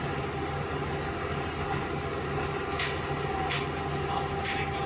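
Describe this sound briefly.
A KiHa 11 diesel railcar with a Cummins engine running along the line: a steady drone of engine and wheels on rail, with a few short, sharp clicks.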